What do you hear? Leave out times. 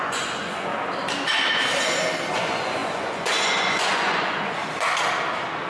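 Metal gym weights clanking.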